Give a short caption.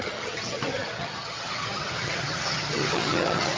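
Electric 2wd modified-class RC buggies running on an indoor dirt track, their motors and tyres a hiss that swells a few times as they pass, echoing in a large hall.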